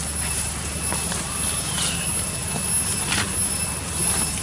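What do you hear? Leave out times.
Long-tailed macaques picking food from a metal tray: scattered light clicks and taps over a steady outdoor background.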